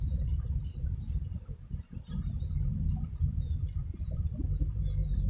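Rural outdoor ambience: scattered short bird chirps and a steady high-pitched insect drone over a low rumble of wind on the microphone, with a soft click near the end.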